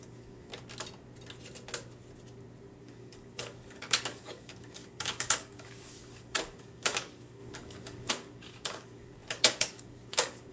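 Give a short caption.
Irregular sharp clicks and clatters of small metal and plastic parts being handled as the bus-bar plates and nuts go back onto the terminals of a Toyota Prius hybrid battery pack.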